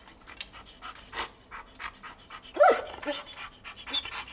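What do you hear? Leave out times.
A dog panting hard and fast.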